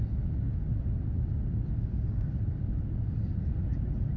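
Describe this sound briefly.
Steady low rumble of an Airbus A330-200's engines and rushing airflow, heard inside the passenger cabin on final approach to landing.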